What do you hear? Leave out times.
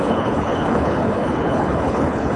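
A 71-931M Vityaz-M low-floor tram passing on its rails, a steady running noise.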